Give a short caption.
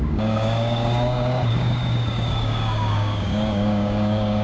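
Sport motorcycle's inline-four engine running at steady low revs while riding slowly, its pitch stepping up and down slightly a couple of times. A faint high whine falls slowly in pitch through it.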